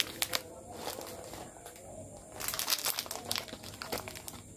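Plastic packaging crinkling as it is handled: a dense crinkle at the start, then scattered crackles and clicks of the plastic pack being turned in the hands.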